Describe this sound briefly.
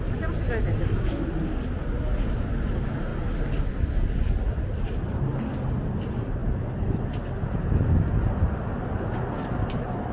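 City street ambience.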